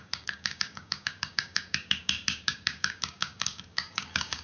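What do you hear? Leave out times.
Metal spoon beating instant coffee powder and a spoonful of water in a glass bowl, clicking against the glass. It starts with a few scattered taps.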